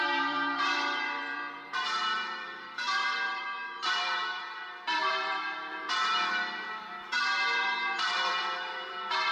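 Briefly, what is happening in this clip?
Church tower bells ringing a peal.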